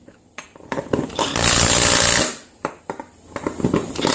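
A compact Milwaukee Fuel cordless impact driver hammering 13 mm bolts tight on an ATV wheel rim, in two bursts of about a second each. Light clicks come between the bursts.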